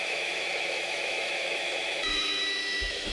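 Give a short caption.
Clicks and knocks as a juice pack is loaded and the door shut.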